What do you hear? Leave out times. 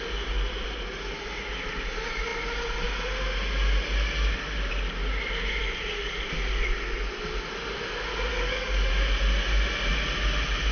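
Electric go-kart motor whining.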